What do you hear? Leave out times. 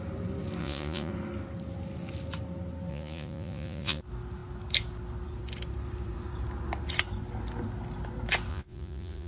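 Clear slime loaded with glitter and sequins being pressed and squeezed with fingers: soft squishing.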